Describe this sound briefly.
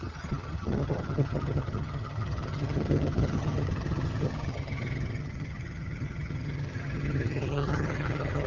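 A vehicle engine running steadily in the open, under a heavy low rumble.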